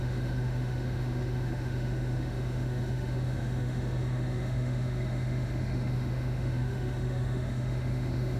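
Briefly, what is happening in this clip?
A combine harvester's engine and unloading auger running at a steady drone with a strong low hum, heard from inside the cab while it unloads grain.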